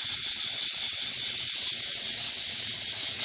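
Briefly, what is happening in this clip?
Coil tattoo machine buzzing steadily as the needle works ink into skin.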